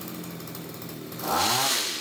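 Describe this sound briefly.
Small two-stroke engine of a Komatsu BC2310 pole hedge trimmer idling steadily.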